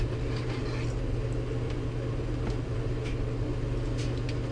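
A steady low hum runs throughout and is the loudest sound. Over it come scattered faint clicks and rustles of clear plastic lure boxes being opened and handled.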